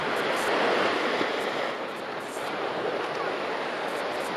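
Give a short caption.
Surf washing on a beach.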